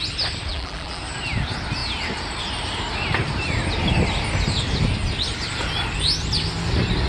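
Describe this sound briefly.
A large flock of small birds calling together in a dense, continuous chorus of short chirps.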